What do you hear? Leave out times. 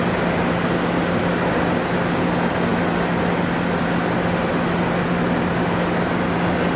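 Diesel locomotive engine running steadily: a constant low hum under a loud rush of noise.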